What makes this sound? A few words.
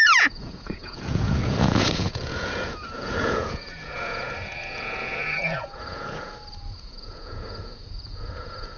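elk call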